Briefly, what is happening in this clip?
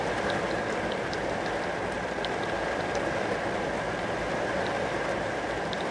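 Steady rain falling on glass, a continuous patter with individual drops ticking here and there.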